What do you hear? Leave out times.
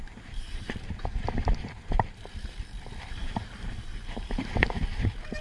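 Giant Trance full-suspension mountain bike ridden fast down a dirt trail: tyres rumbling over the ground with a constant run of irregular knocks and rattles from the bike as it hits roots and bumps.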